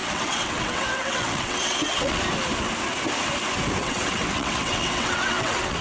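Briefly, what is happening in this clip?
Outdoor crowd chatter, many voices at once with no clear words, running steadily, with thin high squealing tones coming and going over it.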